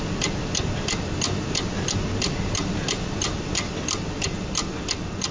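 Clock-like ticking, sharp and even, about three ticks a second, over a faint low hum.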